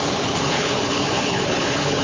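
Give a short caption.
Aerosol spray paint can hissing in bursts.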